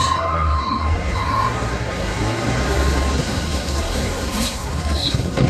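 Garbage truck backing up, its reverse alarm beeping three times in the first two seconds, about one and a half beeps a second, over the steady low rumble of its engine. A brief sharp noise comes near the end.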